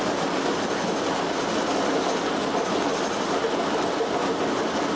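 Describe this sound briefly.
Inside the cab of a British Rail Class 87 electric locomotive running at speed: a steady rumble of wheels on rail with a low hum.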